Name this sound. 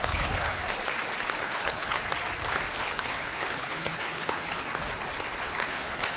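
applause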